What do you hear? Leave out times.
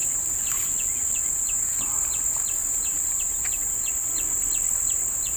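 Steady high-pitched drone of insects in riverside vegetation.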